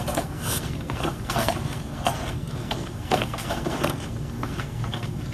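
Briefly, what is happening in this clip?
Crisp fried corn tostada topped with crab-meat ceviche being bitten and chewed, in irregular crunches.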